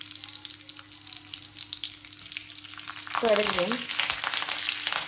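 Mustard and cumin seeds crackling and sputtering in hot oil, the tempering (phodni) for a curry. A little past halfway curry leaves go into the oil and the sizzle gets louder.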